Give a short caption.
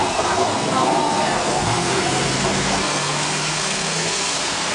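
Steady rushing of a waterfall close by.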